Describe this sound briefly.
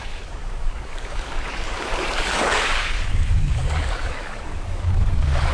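Small waves washing up on a pebbly shore and drawing back, three washes in turn.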